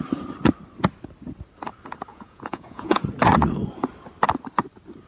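Irregular footsteps and small clicks of someone walking on a concrete floor in a small room, with a louder knock and a brief scuff about three seconds in.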